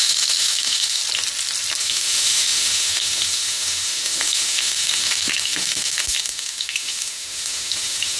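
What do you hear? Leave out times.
Hot oil sizzling in a frying pan as rounds of glutinous sticky rice cake go in to fry, with sharp crackles and pops.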